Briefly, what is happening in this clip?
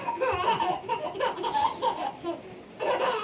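People laughing hard, in rapid bursts of laughter with short breaks.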